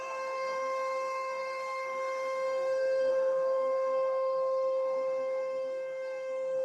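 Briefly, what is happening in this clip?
American Signal Tempest T-128 outdoor warning siren sounding a steady alert signal, holding one pitch throughout.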